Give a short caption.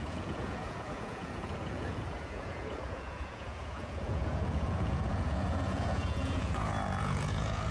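Diesel bus engine running close by.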